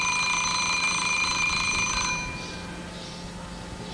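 Small mechanical alarm-clock bell ringing with a fast rattle, then cutting off a little over two seconds in. It is the alarm that ends a timed ten-minute session.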